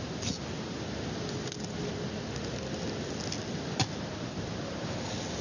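Rustles and light clicks of freshly cut wild sugarcane stems being handled, with one sharp knock about four seconds in as a machete blade strikes a stem. Under it runs the steady rush of fast-flowing water.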